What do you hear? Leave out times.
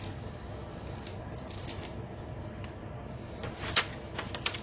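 Rustling and crinkling of a diamond-painting canvas's plastic-coated cover sheet as hands smooth it flat and peel a corner back.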